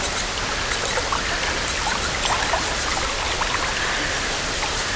Russia, Leningrad Oblast, river Voytolovka - rivervoytolovka
Riverside of Voytolovka. Waterflow, crows and other birds, occasional trains and planes.
Recorded with Zoom H5